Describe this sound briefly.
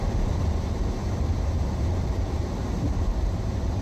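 Car driving on wet pavement, heard from inside the cabin: a steady low rumble of engine and tyre noise.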